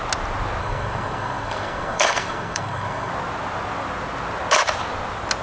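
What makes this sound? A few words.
airsoft rifle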